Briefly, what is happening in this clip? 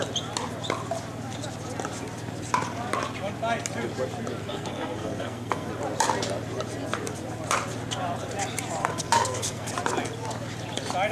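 A pickleball rally: sharp, irregularly spaced pops of paddles striking the hard plastic ball, over murmuring voices and a steady low hum.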